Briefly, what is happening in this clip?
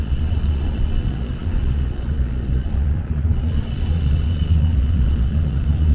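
Steady low outdoor rumble with a faint, steady high-pitched tone over it.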